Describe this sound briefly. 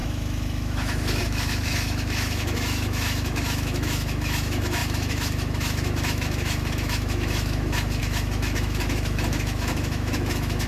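Large water-cooled diamond core drill boring into rock, its motor running in a steady drone.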